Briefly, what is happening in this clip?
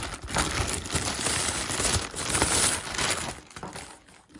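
Packaging being handled: a plastic bag crinkling and rustling, with cardboard box flaps scraping.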